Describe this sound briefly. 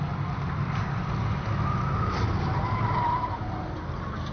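A pack of figure-8 train race cars running hard together, their engines a steady low drone, with a wavering high whine rising and falling over it as the cars skid through the turns.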